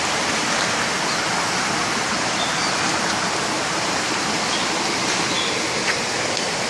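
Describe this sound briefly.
Steady outdoor rushing noise, like running water or wind in the trees, with faint short high chirps here and there and a few light clicks.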